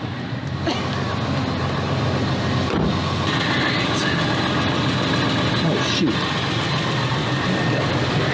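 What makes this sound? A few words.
car engine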